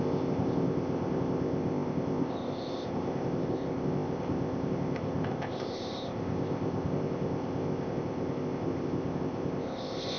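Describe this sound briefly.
Steady low room hum.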